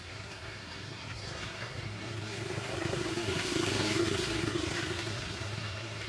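A motor vehicle's engine passing by, over a steady low hum: it grows louder to a peak about three and a half seconds in, then fades.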